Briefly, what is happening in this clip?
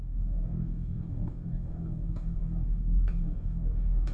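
Small outboard motor running slowly and steadily at low revs, a low hum.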